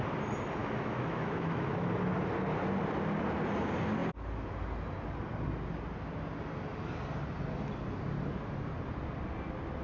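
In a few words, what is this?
traffic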